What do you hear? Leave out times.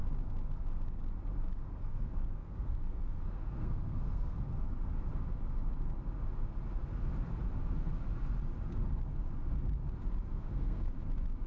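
Car driving at steady speed, heard from inside the cabin: a continuous low engine and road rumble from the tyres on the paved surface.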